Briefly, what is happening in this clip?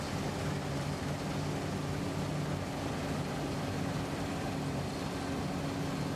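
Massey Ferguson Cerea combine harvester running steadily under load while harvesting barley: an engine hum with its machinery and a broad hiss of crop and chaff.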